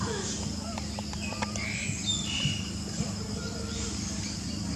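Outdoor ambience: a steady insect drone with scattered short high chirps and a faint steady low hum.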